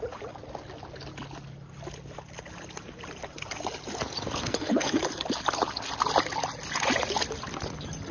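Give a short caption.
Small trout splashing and thrashing at the surface of a shallow stream as it is reeled in toward the bank on a spinning rod.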